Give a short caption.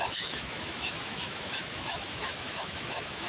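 Fineliner pen hatching on kraft paper.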